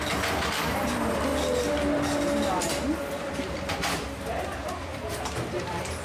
Gleimviertel, Berlin, Deutschland - Berlin. Schlecker-Filiale Schönhauser Allee – Räumungsverkauf
Standort: In der Filiale.
Kurzbeschreibung: Verkäuferinnen, Kassen, Schnäppchenjäger.
Field Recording für die Publikation von Gerhard Paul, Ralph Schock (Hg.) (2013): Sound des Jahrhunderts. Geräusche, Töne, Stimmen - 1889 bis heute (Buch, DVD). Bonn: Bundeszentrale für politische Bildung. ISBN: 978-3-8389-7096-7